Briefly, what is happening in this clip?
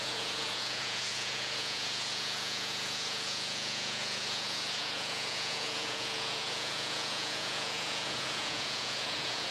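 Pressure washer running steadily while its wand jets water over a foam-covered car to rinse the soap off: a motor hum under the hiss of the spray, coming on suddenly.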